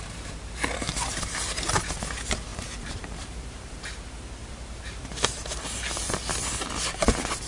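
Paper rustling and tapping as a folded paper instruction booklet is handled and unfolded, with scattered sharp clicks, the sharpest about seven seconds in.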